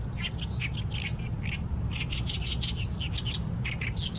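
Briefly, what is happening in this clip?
Oriental reed warbler singing.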